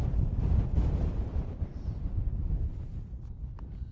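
A strong gust of wind buffeting the microphone and blowing loose snow across the slope, loud at first and dying away over a few seconds.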